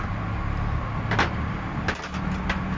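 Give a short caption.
Steady low rumble of road traffic, with a few sharp clinks of a metal spoon against tin cans and a cup.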